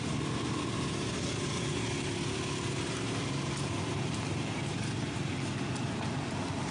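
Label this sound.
background noise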